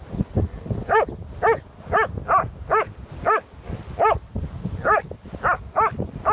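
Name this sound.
dog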